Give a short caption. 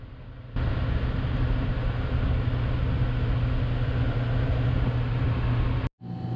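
Walk-in cooler evaporator fan running: a steady low hum with the rush of moving air.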